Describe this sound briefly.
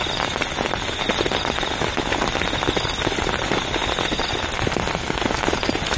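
Raindrops tapping irregularly on a tent.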